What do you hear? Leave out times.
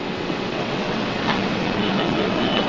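Steady rushing background noise from wind on an outdoor field microphone.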